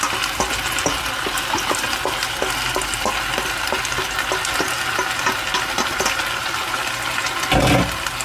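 Diced raw potatoes and onions sizzling in oil in an enamel frying pan: a steady hiss with scattered small crackles as the water from the freshly drained potatoes cooks off. A brief loud noise about seven and a half seconds in.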